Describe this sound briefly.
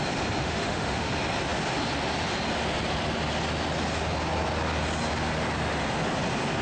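Boeing 737 Classic's CFM56 jet engines running at taxi power as the airliner taxis past.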